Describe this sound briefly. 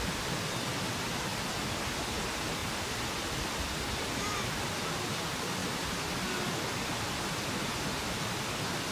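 A steady, even hiss that holds the same level throughout, with no distinct calls or knocks standing out.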